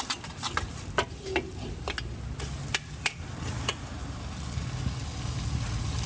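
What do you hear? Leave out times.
A metal spatula clanking and scraping in a wok while noodles and eggs are stir-fried.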